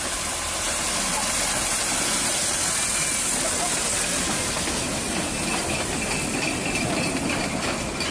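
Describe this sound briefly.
A 2 ft gauge diesel locomotive hauling open passenger carriages approaches, passes close by, and moves away.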